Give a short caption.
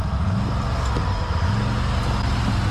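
ATV engine revving hard under load, its pitch repeatedly climbing and dropping.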